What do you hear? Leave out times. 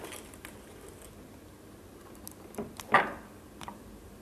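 Scattered light clicks and knocks of a circuit board and soldering tools being handled during soldering, about half a dozen in all.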